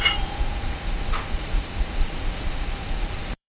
I recorded my Sai to get a variety of metal impacts, tones, rings, clangs and scrapes.